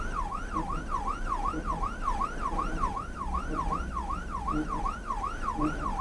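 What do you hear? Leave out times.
Emergency vehicle siren in yelp mode.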